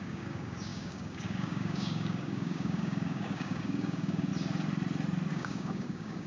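A steady low drone, like a distant engine, runs under a few faint rustles, with a couple of light clicks near the end.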